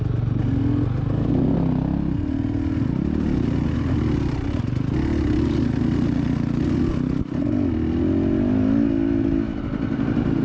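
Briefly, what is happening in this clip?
Dirt bike engine being ridden, revving up and easing off again and again, its pitch climbing and dropping with the throttle.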